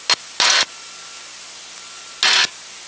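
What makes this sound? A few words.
radio static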